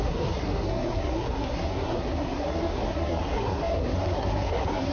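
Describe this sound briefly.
Electric metro train running on the underground track behind platform screen doors.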